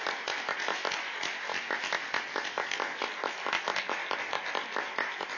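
Audience applause: many hands clapping densely, with a few sharp single claps standing out above the rest.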